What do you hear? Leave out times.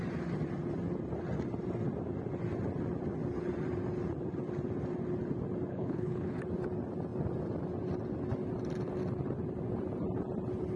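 Bus engine running steadily at cruising speed with road and wind rush coming in through the open window, a constant engine hum over the noise.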